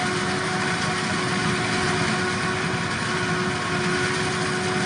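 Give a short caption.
Silage harvesting machinery running steadily: an engine with a constant high-pitched whine over it, holding the same pitch and level throughout.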